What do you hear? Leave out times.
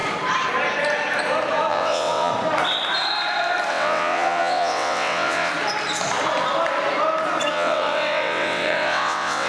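Dodgeball play in an echoing sports hall: players shouting and calling to each other, with dodgeballs bouncing and smacking on the wooden floor.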